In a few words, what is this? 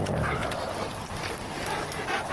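dog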